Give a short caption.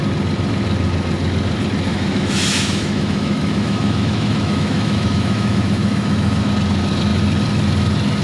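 Diesel locomotive engines running steadily, slowly growing louder.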